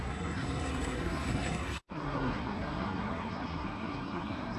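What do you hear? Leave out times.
Road traffic on a wide city street: a steady noise of cars driving past.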